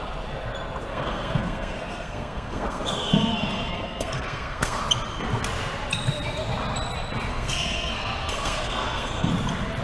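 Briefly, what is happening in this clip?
Badminton rally: rackets striking the shuttlecock in repeated sharp clicks, with footfalls and shoe squeaks on the wooden court floor, in a large echoing hall with voices in the background.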